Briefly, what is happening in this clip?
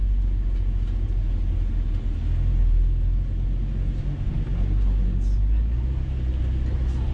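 Engine and road noise heard inside the cabin of a MK5 Toyota Supra with the 3.0-litre turbocharged inline-six, driven at speed around a race track.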